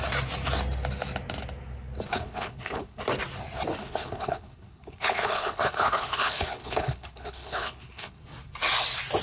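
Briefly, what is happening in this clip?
Paper pages of a colouring book being turned by hand, several times in a row: soft swishing and rustling of paper, with a few light taps as the pages land.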